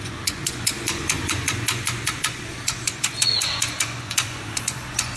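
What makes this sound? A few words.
tweezers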